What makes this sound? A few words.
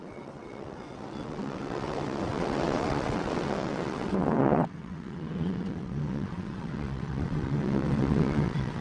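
wind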